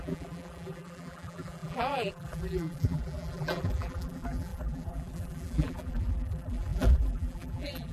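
A person opens a pickup truck's rear door and climbs into the back seat: handle and latch clicks and seat rustling over a low engine rumble inside the cab. About seven seconds in comes a loud thump as the door shuts.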